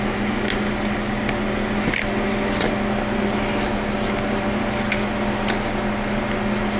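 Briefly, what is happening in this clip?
Paper banknote and small laminated cash envelope being handled, with a few faint crinkles and light ticks.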